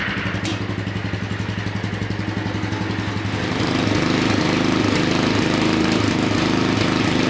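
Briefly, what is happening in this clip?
Kohler K-Series 16 hp single-cylinder engine of a 1975 Wheel Horse C-160 garden tractor running while it warms up before a carburetor adjustment.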